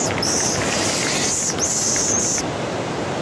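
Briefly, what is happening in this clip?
Steady rush of a mountain stream.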